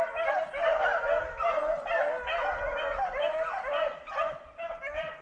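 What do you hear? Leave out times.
Rabbit-hunting dogs baying and yelping almost without a break as they run a rabbit, the calls overlapping.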